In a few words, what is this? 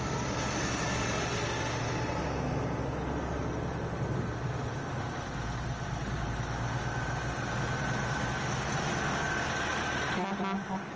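truck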